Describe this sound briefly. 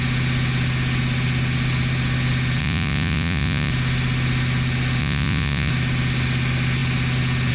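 Lobster boat's engine running steadily underway, a constant low hum that does not change in pitch or level.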